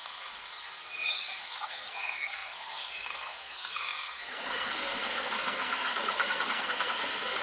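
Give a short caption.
Wild birds calling and chirping over a steady outdoor background hiss.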